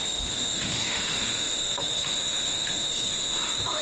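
Crickets trilling in a steady, high-pitched drone, with a few faint clicks and knocks.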